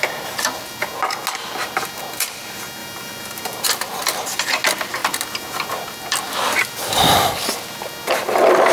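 Hand tools and fasteners working under a truck's front end: scattered sharp clicks and taps at an uneven pace, then a couple of short scraping or rustling noises near the end as parts are handled.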